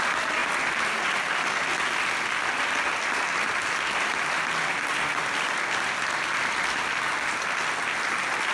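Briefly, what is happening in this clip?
Concert hall audience applauding steadily.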